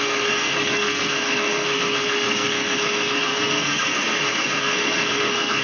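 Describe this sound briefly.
A machine running steadily with a high whine.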